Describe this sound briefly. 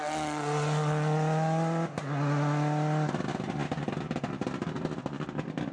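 Ford Escort WRC and RS Cosworth rally cars' turbocharged four-cylinder engines revving hard as the cars accelerate past one after another. Each run climbs in pitch and drops at gear changes, and the runs are joined by abrupt cuts.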